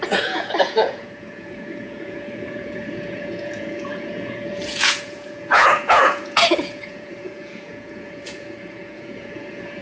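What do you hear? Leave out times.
The electric blower that keeps an inflatable water slide inflated, running as a steady drone with a constant tone.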